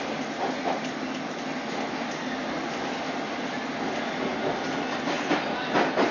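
Steady running noise heard inside a London Underground S Stock carriage in motion: wheels on the track, with a few clicks and knocks from the rails near the end.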